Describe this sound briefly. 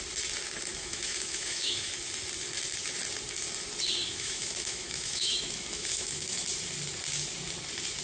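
Electric arc welding on a steel angle frame: the steady crackling sizzle of the arc.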